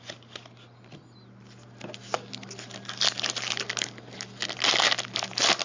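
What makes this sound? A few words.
card pack wrapper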